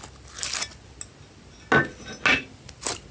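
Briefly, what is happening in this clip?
Glossy gold glitter slime being squeezed and stretched by hand, making sticky clicks and pops.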